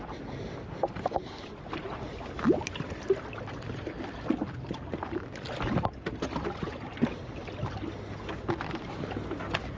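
Small waves lapping against a rock wall, broken by scattered sharp clicks and knocks, the loudest about six seconds in.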